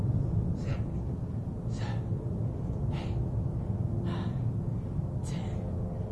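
A man breathing hard in time with bodyweight squats: six sharp breaths, about one every second and a bit, one per rep, over a steady low background rumble.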